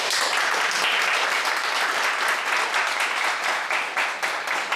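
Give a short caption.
Audience applauding.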